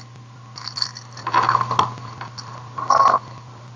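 Small glass seed beads rattling in a clear plastic tub: two short rattles, about one and a half and three seconds in, with a sharp click in the first. A steady low hum runs underneath.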